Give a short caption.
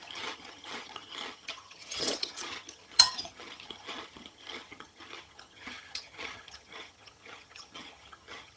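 A person chewing a mouthful of sweet cereal and mini chocolate chip cookies close to the microphone: a run of wet crunching and mouth sounds.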